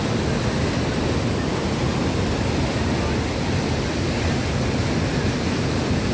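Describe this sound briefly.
Mountain stream cascading between boulders as white water, a steady, unbroken rush.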